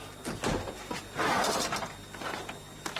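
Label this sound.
door and papers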